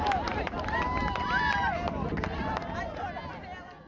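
Excited high-pitched shouting and cheering of young players celebrating a goal, with a couple of long held shouts about a second in and scattered sharp claps, fading out near the end.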